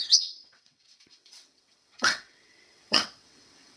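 Small dog barking twice, two short sharp barks about a second apart, after a brief high-pitched squeal at the start.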